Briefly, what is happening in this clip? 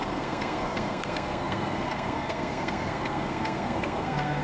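Steady, regular ticking over a constant background rumble and hiss, with a few sharper clicks here and there.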